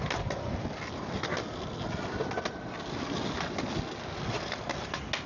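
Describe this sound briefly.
Skateboard wheels rolling on smooth concrete, with sharp clacks of the board's tail pops and landings scattered throughout.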